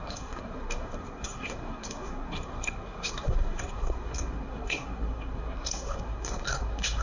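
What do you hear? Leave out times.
Close-miked chewing of a burger.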